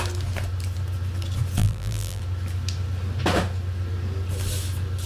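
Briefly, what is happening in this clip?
Trading-card box and pack being handled on a table: a few scattered rustles and light taps over a steady low hum.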